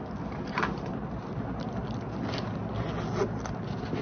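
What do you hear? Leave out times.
Small handling sounds as things are packed into a denim backpack: scattered brief clicks, scrapes and rustles over a steady low background hum.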